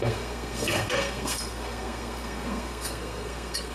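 Steel kitchen knife drawn out of a wooden knife block: a few light knocks, then a metallic scrape and clink, loudest about a second in, with two faint ticks later, over a low steady hum.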